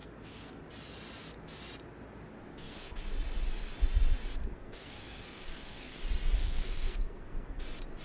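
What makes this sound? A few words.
airbrush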